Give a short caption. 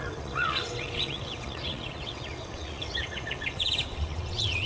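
Brown thrasher singing: a long string of varied, quick chirped and whistled phrases.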